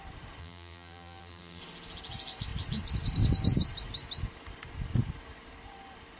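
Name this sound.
bird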